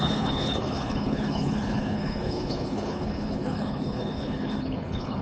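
FMS Cessna 182 RC plane's electric motor and propeller running in flight: a steady drone with a thin high whine that wavers gently in pitch. Faint bird chirps come through over it.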